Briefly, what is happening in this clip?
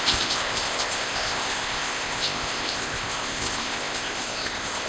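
Steady rain falling on shrub leaves, an even hiss with scattered louder drop ticks.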